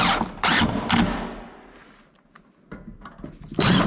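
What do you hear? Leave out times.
DeWalt cordless drill driving screws through a metal bracket into wood framing.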